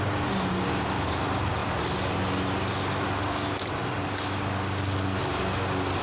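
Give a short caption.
An engine runs steadily in the background, its level wavering.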